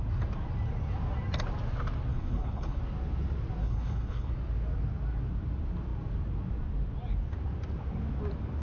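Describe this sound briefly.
City street traffic heard from a moving bicycle, under a steady low rumble of wind on the microphone.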